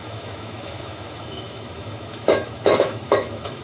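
Fried masala sizzling quietly in oil in a steel pot. About two and a half seconds in come several sharp knocks and plops as marinated chicken pieces are tipped in from a glass bowl.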